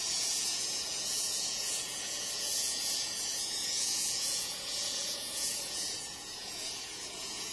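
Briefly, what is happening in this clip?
Hand torch flame hissing steadily as it heats a spot on a steel excavator stick to reshape the warped metal.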